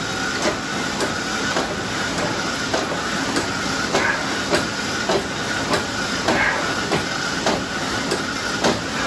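Vasa swim ergometer's air-resistance flywheel whirring steadily as the pull cords are drawn in alternating swim strokes, with a faint steady whine and light regular clicks a little under twice a second.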